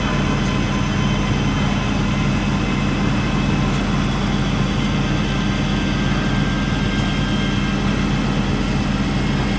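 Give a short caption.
Steady machinery hum with a low drone and several steady higher tones that hold unchanged throughout.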